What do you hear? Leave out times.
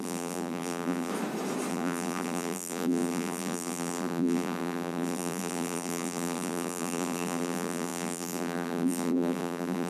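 Marker pen writing on a whiteboard: faint, short, irregular strokes, with a few brief louder taps.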